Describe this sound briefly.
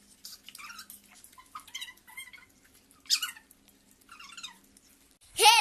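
Several faint, short high-pitched calls over a low steady hum.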